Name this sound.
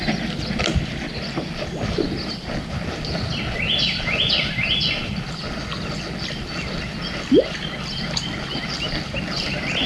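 bird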